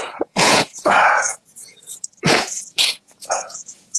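Several short, breathy bursts of air from a person, with no voice in them. The loudest come in the first second and a half, and weaker ones follow a little later.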